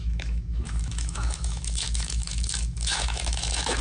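Foil trading-card pack wrapper being torn open and crinkled by hand: crackling starts about a second in, breaks off briefly, then comes back loudest near the end.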